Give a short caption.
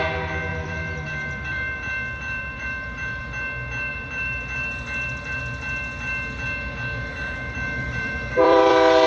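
Diesel freight locomotive sounding its horn for a grade crossing: a long blast, a shorter one, a brief toot and a final long blast, over the steady rumble of the engine and train.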